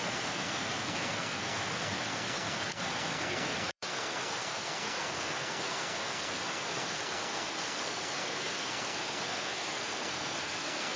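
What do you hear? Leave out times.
Steady loud rush of a mountain torrent, the Hammersbach, pouring through a narrow rock gorge.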